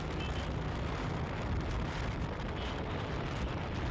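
Wind buffeting the microphone on a moving motorcycle: a steady, deep rushing noise, with the bike's engine and road noise mixed in beneath it.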